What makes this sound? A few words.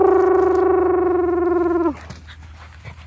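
puppy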